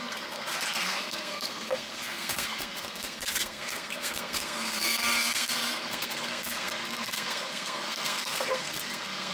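Dry corn husk strips rustling and crinkling as hands pick them up and press them onto a glued head, with scattered small clicks and taps.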